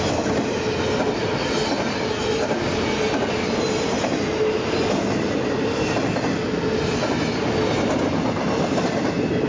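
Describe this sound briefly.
Double-stack intermodal freight train rolling past: a steady rumble of steel wheels on rail with the regular clickety-clack of wheels over rail joints.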